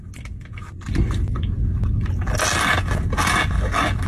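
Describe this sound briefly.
A person biting into and chewing a fresh red Fresno chili pepper close to the microphone.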